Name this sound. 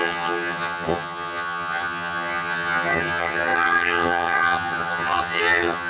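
shouting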